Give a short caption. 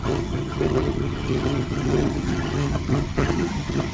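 Nissan S13 Silvia's turbocharged engine with a loud exhaust.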